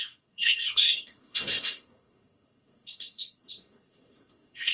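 Budgerigars giving a string of short, harsh chirps and squawks with short gaps between them, the loudest one about two seconds in.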